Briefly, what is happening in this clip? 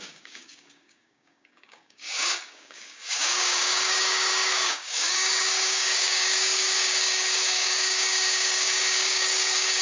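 Cordless drill boring into a damaged steel cylinder head bolt to drill its head off.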